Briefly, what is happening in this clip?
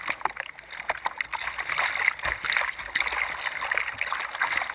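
Water rushing and wind buffeting a kayak-mounted camera as a surf kayak rides a breaking wave.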